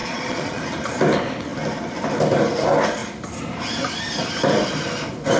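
Axial SCX24 Jeep Gladiator micro RC crawler knocking and clattering against a plywood ramp as it struggles to climb, its wheels lifting and the truck dropping back. Sharp knocks about a second in and twice near the end, with a rattling patch in between.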